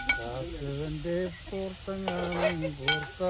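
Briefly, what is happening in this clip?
Curry being stirred in a pan, with a few sharp knocks of the spoon against the pan and food sizzling. A voice is heard over it as well.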